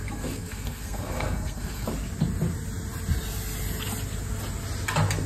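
Houfek SC 530 planer-thicknesser with a spiral carbide-tipped cutter block, running idle with no wood being cut. It gives a quiet, steady low hum with a faint steady tone, and a few light knocks come from hands on the machine.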